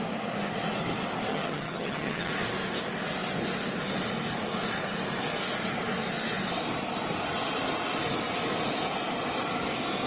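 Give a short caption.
MV-22B Osprey tiltrotor's turboshaft engines and proprotors running loudly and steadily.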